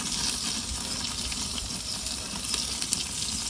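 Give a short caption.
Steak sizzling with many sharp crackles on a very hot cast-iron Grizzler plate inside a propane pizza oven, its fat flaring up into flames, over a low steady rumble.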